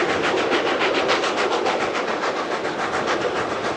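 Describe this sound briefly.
Steam-hauled passenger train running, heard from a carriage window: a steady rush of wheel and rail noise with clickety-clack.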